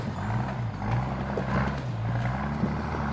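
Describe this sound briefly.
Engine of a Ford-badged GQ Patrol four-wheel drive revving up and down under load as it crawls up a steep, loose, rocky hill. Knocks and clatter from the tyres and rocks come in repeated surges.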